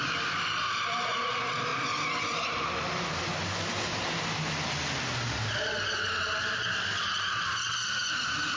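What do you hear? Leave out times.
Porsche 997 Carrera race cars' flat-six engines revving up and falling back again and again while their tyres screech through long drifts.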